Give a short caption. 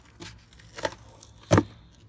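Cardboard box being pried open at its stapled top with scissors and gloved hands: scattered scrapes, clicks and rasps of cardboard.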